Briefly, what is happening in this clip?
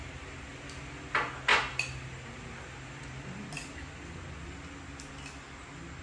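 Tableware sounds at a meal: chopsticks and a spoon knocking lightly against ceramic bowls and plates.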